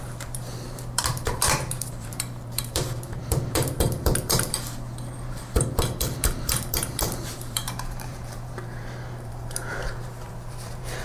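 Hammer tapping a plastic wall anchor into a hole drilled in ceramic tile, in several quick runs of sharp taps; the anchor is a snug fit in the hole.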